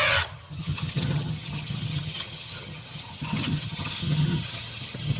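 African lions growling and snarling in low, rough rumbling bursts, about four of them a second or so apart, while feeding on a warthog kill. A loud harsh cry is fading out at the very start.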